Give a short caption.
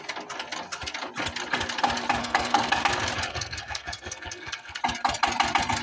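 Single-cylinder diesel engine of a two-wheel power tiller, just started by hand crank, firing and running with a rapid, even beat.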